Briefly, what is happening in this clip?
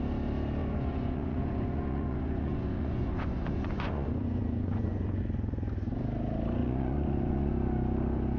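ATV engine running as the quad is ridden across rough dirt and grass.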